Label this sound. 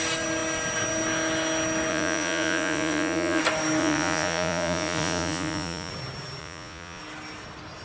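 RC plane motor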